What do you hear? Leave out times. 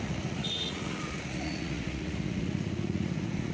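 Heavily loaded diesel trucks labouring slowly uphill, a continuous deep, pulsing engine rumble as one after another passes.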